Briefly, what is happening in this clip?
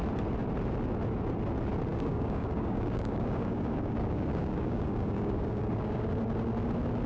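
Motorcycle cruising at steady speed: a steady engine hum under heavy wind and road rush.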